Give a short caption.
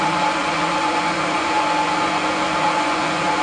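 Cooling fans of an Aruba S3500-48P PoE switch running steadily while it boots: an even rushing hiss with a steady whine and a low hum that pulses in an even rhythm.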